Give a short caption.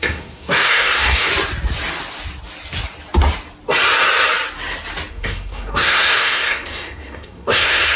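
A person breathing hard with exertion during a floor-based bodyweight movement routine.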